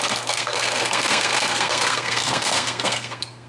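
Aluminum foil crinkling and crumpling as it is peeled off a roasting pan: a dense run of crinkling for about three seconds, then a shorter burst near the end.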